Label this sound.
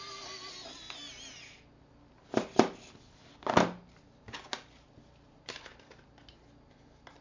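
electric screwdriver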